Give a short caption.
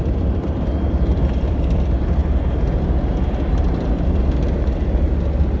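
Steady low road rumble of a moving vehicle heard from inside the cabin: engine and tyre noise while crossing a bridge.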